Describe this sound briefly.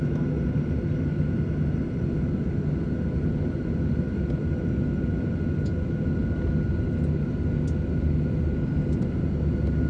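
Boeing 737-800's CFM56 jet engines running at taxi power, heard from inside the cabin: a steady low rumble with a constant high whine over it.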